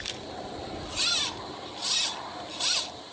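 Fly line stripped in by hand in four short pulls a little under a second apart, each a rasping zip of line through the rod guides.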